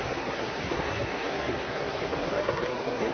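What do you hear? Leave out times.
Ocean surf: waves breaking and washing up a beach in a continuous rush.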